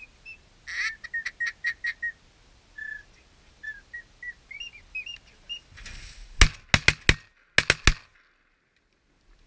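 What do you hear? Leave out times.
Runs of duck quacks, each a quick series of short quacks falling away, with a few thin whistled notes between them.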